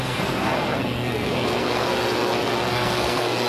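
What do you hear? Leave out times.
Propeller engine of a small jump plane droning steadily, with wind rushing in through the open door.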